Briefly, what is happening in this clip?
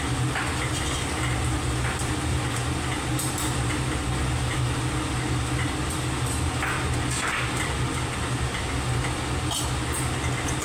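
Wire-mesh skimmer clinking against a steel pot and a wok as cooked rice is scooped into the pan: scattered metal clinks.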